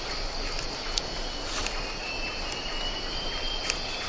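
Rainforest insect chorus: a steady high buzzing drone, with a thinner high tone joining about a second in, and a few sharp clicks scattered through it.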